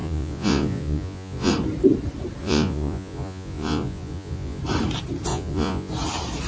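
Sleeping golden retriever snoring, with noisy breaths repeating about once a second.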